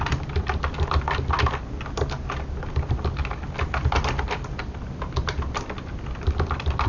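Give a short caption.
Typing on a computer keyboard, entering a line of code.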